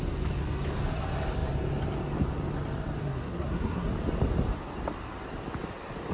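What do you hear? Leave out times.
A car driving along a road, heard from inside with the window open: a steady engine hum with road and wind noise.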